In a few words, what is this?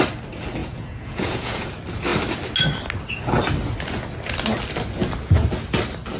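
household sounds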